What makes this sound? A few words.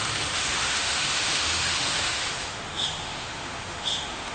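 rain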